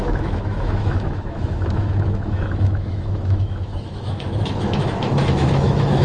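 Tram running along the street: a steady low motor hum over rolling noise, with a few light rattles in the second half.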